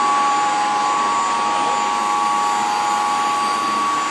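Steady machinery noise of pump motors running in a plant room: an even rushing noise with a steady whine on top.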